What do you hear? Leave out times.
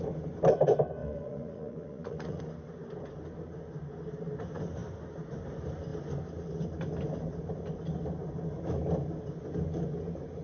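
Electric tram running along narrow-gauge track: a steady rumble and motor hum.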